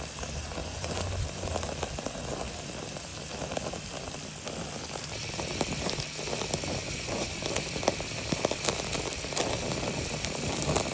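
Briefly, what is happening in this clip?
Eggs frying in a handmade clay pot over a wood fire: a steady sizzle with frequent small sharp pops.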